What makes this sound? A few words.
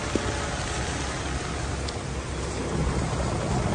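tractor engine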